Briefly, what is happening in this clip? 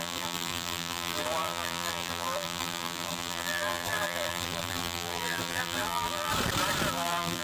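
Fire truck engines idling in a steady drone, with voices faintly in the background.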